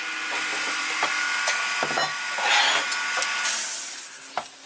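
Luxury vinyl floor planks being worked into place by hand: scattered sharp knocks and clicks of plank and tool on the floor, with a short scraping rub about two seconds in.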